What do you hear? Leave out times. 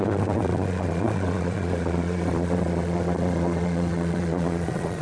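Motorcycle engine running at low speed with a steady low hum.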